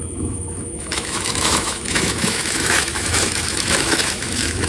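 A clear plastic bag of cotton balls crinkling as it is handled. The crackles start about half a second in and come irregularly.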